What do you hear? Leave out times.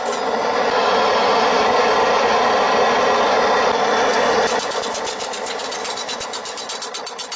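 Sheet steel being hammered over a domed steel stake to raise a cuisse (thigh plate): a dense, rapid run of metal-on-metal hammer blows, sped up.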